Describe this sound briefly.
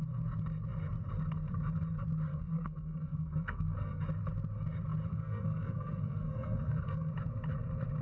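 Electric motor and drivetrain of a small Power Racing Series ride-on race car running steadily at speed, heard from on board the car as a continuous, nearly unchanging hum.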